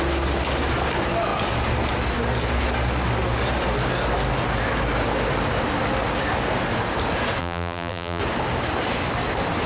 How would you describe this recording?
Town hall square of Tartu Estonia